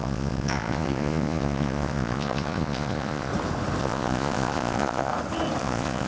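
Wind buffeting the microphone over the low rumble of a freight train's wagons rolling away down the line.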